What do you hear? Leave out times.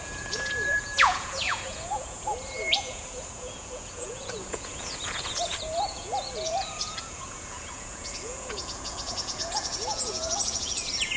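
Bush birds calling over a steady high insect chorus.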